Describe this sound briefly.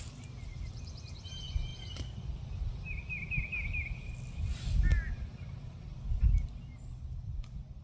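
Open-field ambience.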